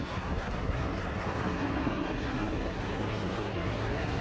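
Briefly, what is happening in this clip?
Rental go-kart engine running hard around the track, heard from a camera mounted on the kart, mixed with heavy wind noise on the microphone at a steady loud level.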